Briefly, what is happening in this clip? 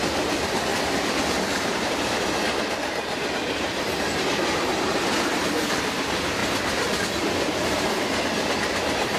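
Long freight train of hoppers, boxcars and tank cars rolling past, its steel wheels clacking over the rail joints.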